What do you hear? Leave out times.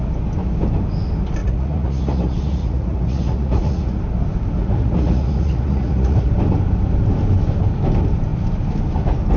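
Running noise of a JR Chuo Line local electric train heard from inside the carriage: a steady low rumble of wheels on rail with light clickety-clack.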